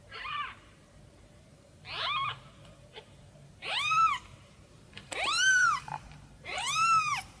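Newborn kitten, eyes still closed, crying about six times in a row: thin, high mews that rise and fall in pitch, growing louder and longer toward the end. It is a young kitten calling out for its mother.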